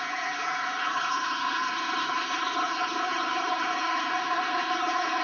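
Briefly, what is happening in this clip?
Hydraulic press pump running under load with a steady, multi-toned whine as the ram bears down on a bowling ball, the force climbing.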